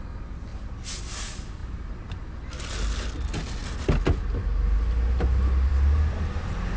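Movement inside a car as someone climbs in: rustling, then a car door shutting with a sharp thud about four seconds in, over a steady low rumble.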